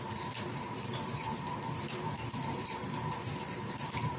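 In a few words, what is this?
knitting needles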